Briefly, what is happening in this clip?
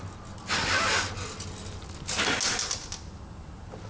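A marker and tape measure scraping against a wall in about five short scratchy strokes.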